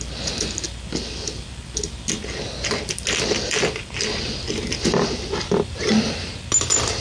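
A small screwdriver backing screws out of a quadcopter frame: faint, scattered clicks and ticks, with a louder clatter about six and a half seconds in.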